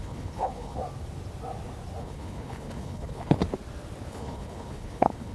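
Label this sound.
animal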